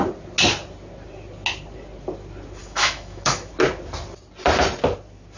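Kitchen handling noises: about ten short knocks and clinks of utensils and dishes being picked up and set down, irregularly spaced.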